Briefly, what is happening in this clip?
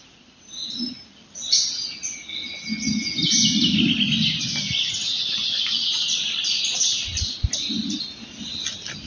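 Many small birds chirping and trilling in the woodland canopy, faint.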